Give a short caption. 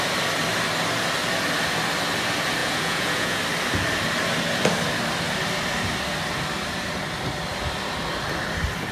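Steady rushing-air hiss of a running machine, even and unbroken.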